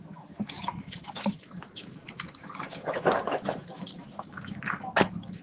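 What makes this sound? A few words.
monkey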